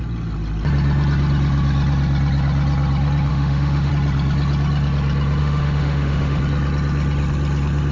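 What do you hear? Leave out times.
Ford 302 (5.0 L) V8 of an OMC sterndrive running steadily at idle on the trailer, cooled by a garden hose at the drive after an oil and fuel-filter change.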